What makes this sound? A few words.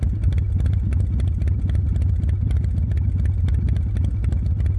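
motorcycle engine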